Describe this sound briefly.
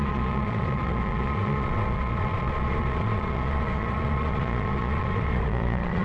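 Superkart's two-stroke racing engine heard onboard at full throttle.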